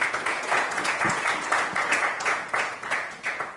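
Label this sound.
applause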